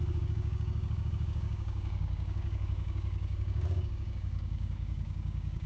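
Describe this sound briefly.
Side-by-side UTV engine running steadily at low speed while crawling over a rough dirt trail, as a low drone.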